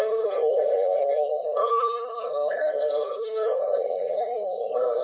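Wind chimes ringing in the breeze: several pitches sound over one another, with new strikes coming at uneven moments about every second while the earlier notes ring on.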